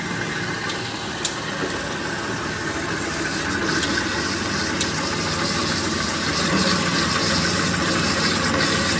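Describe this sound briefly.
Kalamazoo H9AD horizontal metal-cutting bandsaw running steadily on its three-phase motor, the blade sawing through thick metal stock. A few sharp ticks come through now and then.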